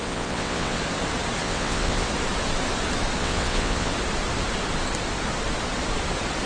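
Steady rushing noise, an even hiss like wind or distant rushing water, with no distinct events in it.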